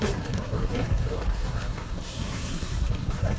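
Boat's small outboard kicker motor running steadily at trolling speed, a low rumble, with a man laughing about half a second in and a brief hiss a little past the middle.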